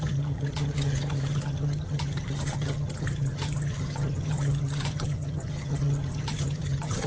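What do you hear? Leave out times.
Boat engine running with a steady low hum, with scattered sharp clicks over it.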